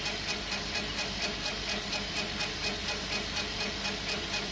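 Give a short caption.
CO2 laser engraver running a job on plywood.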